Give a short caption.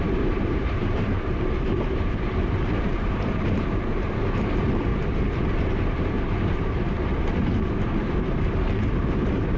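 Wind buffeting the action camera's microphone and tyres running on asphalt during a fast downhill bike ride: a steady, loud, low rumble, with a faint steady whine above it.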